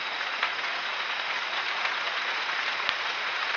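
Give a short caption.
Night woodland ambience through a trail camera's microphone: a steady even hiss with scattered faint ticks.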